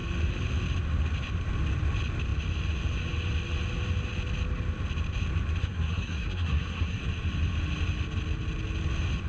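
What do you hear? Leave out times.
Suzuki Bandit 1250S inline-four motorcycle engine running at road speed under heavy, steady wind rush on the microphone. The engine note rises slowly a few times as the bike accelerates.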